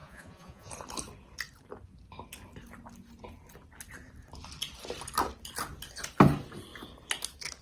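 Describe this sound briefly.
Close-up mouth sounds of children chewing and biting fried food, French fries and chicken bites.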